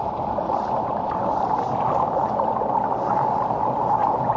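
Water rushing and splashing against the hull of a moving fishing kayak, over a steady mid-pitched hum.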